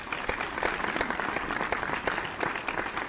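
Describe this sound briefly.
Applause track of a large audience clapping steadily, fading in just as it starts.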